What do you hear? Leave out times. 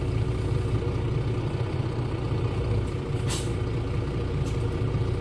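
Mercedes-Benz OM906 LA six-cylinder turbodiesel of a Citaro O530 city bus, heard from the engine compartment.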